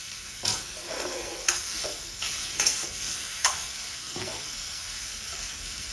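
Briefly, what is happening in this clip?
Chunks of fatty pork sizzling in a wok while a metal slotted spatula stirs them.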